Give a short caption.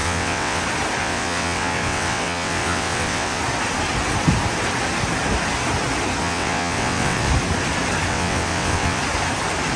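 A small waterfall in a rock-garden fountain splashing steadily into its pool, an even rushing hiss. A few soft low thumps come through now and then.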